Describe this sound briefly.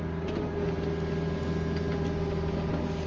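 Takeuchi TB260 mini excavator digging a trench in rocky soil: the diesel engine runs steadily under hydraulic load with a constant whine, while the bucket scrapes and knocks against rock and dirt at irregular intervals.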